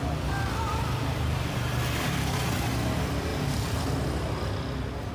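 Street traffic with engine rumble, as a motor vehicle passes close by, loudest about one and a half to two and a half seconds in and then fading.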